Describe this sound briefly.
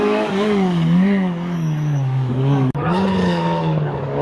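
Small hatchback rally cars driven hard through a hairpin, one after another. Each engine's note repeatedly rises and drops as the driver blips the throttle, brakes and changes gear.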